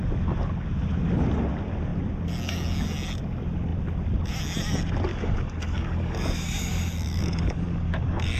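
Yamaha SHO jet ski engine running with a steady low hum, with wind hissing across the microphone in gusts every couple of seconds.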